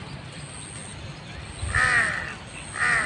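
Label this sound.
bird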